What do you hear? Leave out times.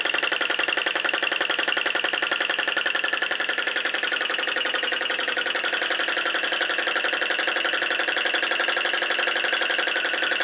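Small flame licker (vacuum) engine running fast and steady with a rapid, even beat, belt-driving a little generator.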